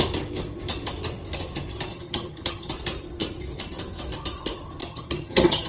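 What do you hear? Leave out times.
Three Beyblade Burst Dynamite Battle spinning tops whirring and clashing in a clear plastic stadium: rapid, irregular clacks and rattles of the tops striking each other and the stadium wall.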